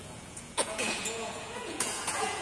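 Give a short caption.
Badminton racket strikes on a shuttlecock during a rally.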